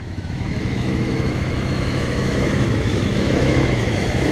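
ATV (quad bike) engines running at low revs, a steady low hum.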